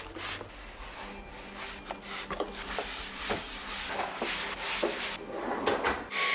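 A sponge and paper towel scrubbing and rubbing the inside of an empty kitchen drawer, with scattered small knocks against the drawer. A louder hiss starts near the end.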